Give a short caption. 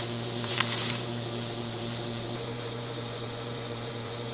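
TIG welding arc humming steadily as billet caps are welded into the chassis tubing, its tone shifting a few times.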